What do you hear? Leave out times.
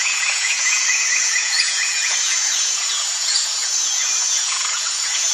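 Outdoor ambience of insects and birds chirping: a steady high insect buzz that pulses regularly.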